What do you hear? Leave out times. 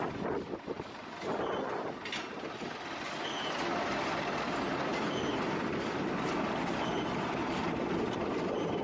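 1981 New Holland 851 round baler running on a tractor's PTO, its chains and rollers rattling.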